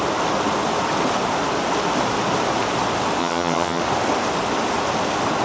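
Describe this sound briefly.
Swollen, fast-flowing river rushing steadily, the water running high. It makes a constant, even sound with no breaks.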